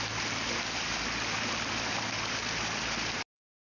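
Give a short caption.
Water running and splashing down the stepped stone blocks of a cascade water feature, a steady rush over a low steady hum.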